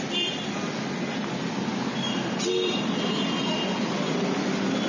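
Steady road traffic noise with a few short car horn toots, the loudest about three seconds in.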